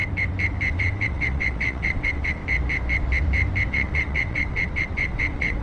neoscenes: critters under the bridge